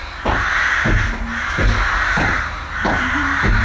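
Feet landing on a wooden plyo box and the rubber-matted floor during box step-overs: six dull thumps, about one every two-thirds of a second. A harsh rasping sound fills most of the gaps between the steps.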